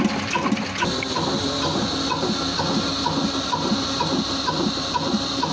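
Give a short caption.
Old horizontal stationary diesel engine running steadily under load with regular, even beats, driving a flour mill (chakki) by belt.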